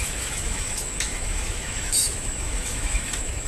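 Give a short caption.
A steady high-pitched insect trill, like crickets, over a constant low rumble, broken by a few short scratchy bursts.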